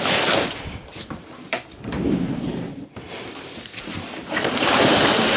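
Large, heavy cardboard shipping box being heaved up and slid across a tabletop: scraping and bumping, with a louder, longer scrape near the end.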